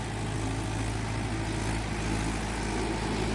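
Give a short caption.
Swaraj 843 XM tractor's three-cylinder diesel engine running steadily at an even pitch under load, pulling a cultivator on cage wheels through wet paddy mud.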